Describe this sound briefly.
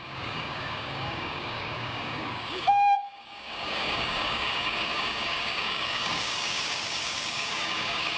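Steam locomotives letting off a steady hiss of steam.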